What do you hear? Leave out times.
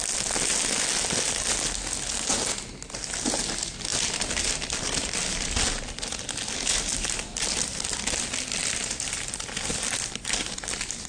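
Plastic courier bag and clear plastic packets crinkling as hands handle and open them.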